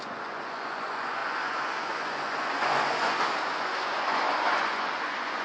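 Gusty storm wind rushing over the microphone, swelling to a strong gust about halfway through and staying strong.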